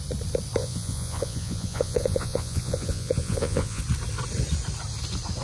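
Hoofbeats of a four-year-old horse ridden on grass, an uneven run of dull knocks, loudest and closest together about one and a half seconds in.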